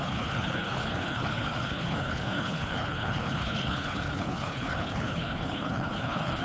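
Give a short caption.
Tractor running steadily at low field speed, pulling a gas-fired flame weeder whose burners add a constant hissing roar.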